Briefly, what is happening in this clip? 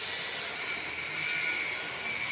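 Electric RC drift cars sliding around a polished tile floor: tyres squealing and hissing on the tile as the cars drift, with motor whine rising and falling with the throttle.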